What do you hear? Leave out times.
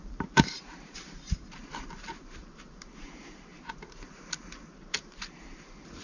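Sparse knocks and scrapes.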